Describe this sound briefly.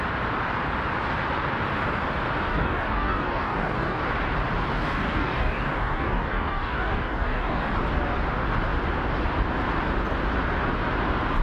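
Boeing 777 freighter's twin turbofan engines on landing.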